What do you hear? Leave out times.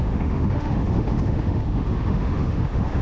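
Wind buffeting a camera microphone on a fast mountain-bike descent, over a steady rumble and rattle of tyres and bike on a dirt trail.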